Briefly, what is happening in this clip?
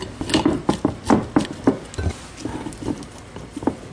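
Cucumber slices being dropped and pressed by hand into a glass canning jar: irregular soft taps and clicks of the slices against the glass, with occasional clinks of glass on glass.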